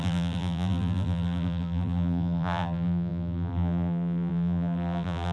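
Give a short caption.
Formula Offroad hill-climb buggy's engine under hard throttle.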